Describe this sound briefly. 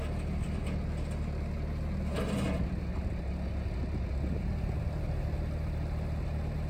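Bobcat 753 skid steer's diesel engine running steadily.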